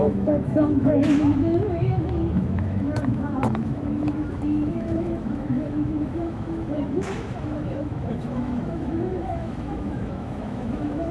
Grafton Street, Dublin, Ireland - A walk up Grafton Street
This recording was made walking up Grafton Street in Dublin. This a pedestrian street, usually quite busy as it is also a main shopping street. There is always lots of activity and especially buskers.
Recording was made with a Zoom H4N.